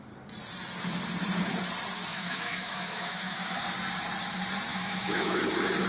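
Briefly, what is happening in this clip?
Garden hose spray nozzle jetting water into the open cooling-water hopper of a 1915 Fairbanks-Morse Model Z engine.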